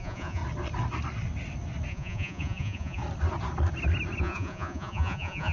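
A dog panting, in several quick runs of short breaths.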